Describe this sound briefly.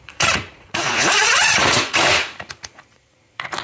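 DeWalt 20V cordless impact driver running the seat hinge bolts down tight into the seat's wooden base.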